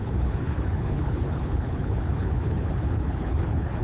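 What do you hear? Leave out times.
Steady rush of the fast, churning Rhine below the Rhine Falls, with a low rumble of wind on the microphone.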